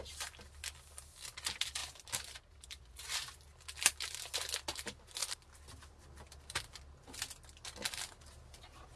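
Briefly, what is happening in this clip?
Clear plastic packaging bag crinkling and rustling in irregular crackles as a fabric tote bag is handled and slipped inside it for packing.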